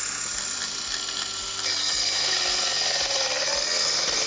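Makita 18 V cordless circular saw running and cutting through an old weathered wooden plank. It starts with a steady whine, grows louder and harsher about two seconds in as the blade bites into the wood, and the motor's pitch sags under load. The saw has lost power, which the user puts down to its battery running low.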